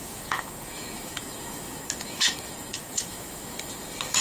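Spoon scraping soft white cheese out of a plastic tub into a glass bowl: a few short, scattered clicks and scrapes as it knocks against the tub and bowl.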